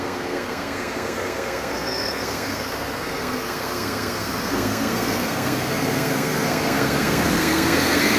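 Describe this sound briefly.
Street traffic.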